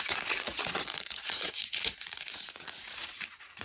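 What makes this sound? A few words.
plastic packaging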